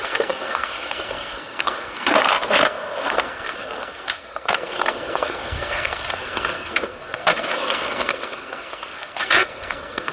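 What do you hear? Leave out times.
Skateboard wheels rolling on a concrete skatepark surface, broken by sharp clacks of the board popping, landing and hitting the ground.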